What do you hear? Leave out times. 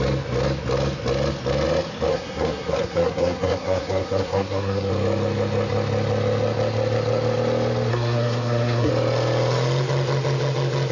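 Farm tractor's diesel engine pulling hard under full load against a weight-transfer sled.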